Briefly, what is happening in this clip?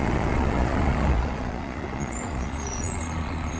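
Front-loader garbage truck with a Curotto Can arm, its diesel engine running and revving while the hydraulic arm works.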